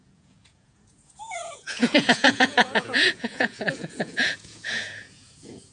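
A dog whining. A short wavering whine comes about one and a half seconds in, then a loud fast run of yelping whines, about five a second, which tails off over the next few seconds.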